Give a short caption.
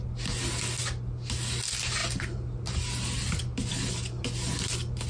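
Plastic scraper swept over the plastic film on a diamond painting canvas: faint, irregular scraping strokes with a few small squeaks as trapped air is pushed out from under the film.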